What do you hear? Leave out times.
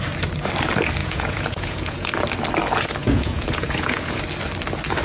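Crisp chicharrones de viento crackling and crinkling as a spoon stirs them into simmering green salsa in a metal pot, with irregular clicks and scrapes throughout.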